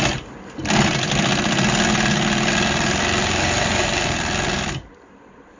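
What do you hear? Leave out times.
Industrial sewing machine stitching the leather cover onto a steering wheel rim, run in stops and starts. Two short bursts come first.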